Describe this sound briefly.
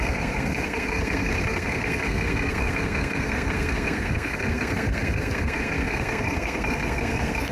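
A moored vessel's diesel engine idling steadily, a continuous hum with a steady pitched whine over an uneven low rumble.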